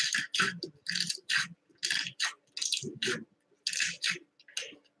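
Slime being squeezed and kneaded by hand in a slime video, making an irregular run of short, crisp clicking squishes, about three a second, heard as played back through a device's speaker.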